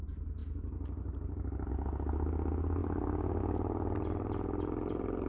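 Engine of a passing motor vehicle, building from about a second in and staying loud until it drops away near the end, over a steady low hum. A few sharp clicks near the start.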